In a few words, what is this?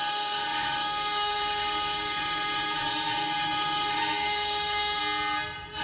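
train horn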